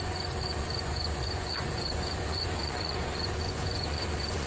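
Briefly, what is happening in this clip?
Insects chirping in a fast, even pulse over the low, steady drone of a distant light plane's engine: a Cessna 150F's Continental four-cylinder on final approach. The drone grows a little louder later on as the airplane closes in.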